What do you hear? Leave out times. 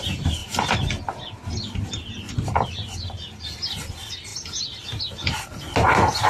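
Occasional knocks and clinks of a small metal lathe's parts being handled and taken apart.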